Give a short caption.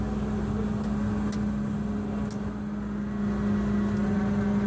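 Flatbed tow truck's engine running at a steady raised speed to drive the hydraulic winch that pulls a car up the bed on its cable, a steady drone.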